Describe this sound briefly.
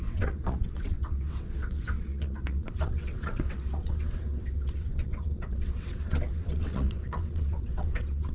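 Small boat under way at trolling speed: a motor running steadily while water splashes and slaps against the hull.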